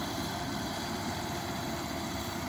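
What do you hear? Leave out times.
Loaded tipper lorry's diesel engine running steadily and moving off.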